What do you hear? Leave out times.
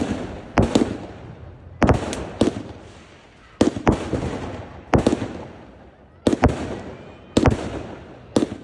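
Consumer fireworks bursting in the air.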